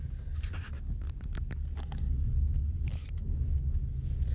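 Dacia Duster taxi heard from inside the cabin: a steady low engine and road rumble as the car drives, growing a little louder about two seconds in. A few short light clicks and rustles sound over it.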